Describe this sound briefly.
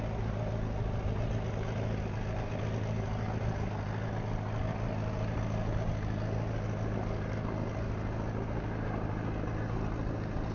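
Outboard motor of a small fishing boat running steadily as it passes by on the water, a low even drone.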